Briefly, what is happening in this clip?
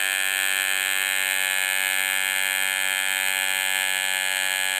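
Vintage Russian MK17 1.49 cc model aircraft diesel engine running at a steady high speed with a steady, buzzy drone.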